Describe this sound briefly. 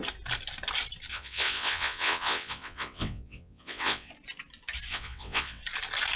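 Foil trading-card packs torn open by hand: the wrappers rip and crinkle in a quick run of short bursts.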